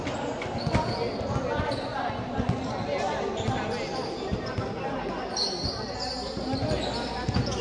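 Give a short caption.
A basketball bouncing on a hard court in a large hall during play, with many short knocks from dribbles and footfalls, under the players' indistinct shouts and calls.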